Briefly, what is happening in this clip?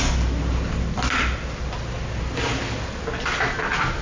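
Sharp clicks and light taps from hands working inside an open laptop and handling small parts.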